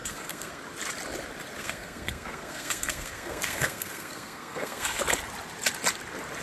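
Shallow rocky stream rushing steadily, with sharp splashes and sloshes of someone wading through it on foot, growing more frequent and louder in the second half.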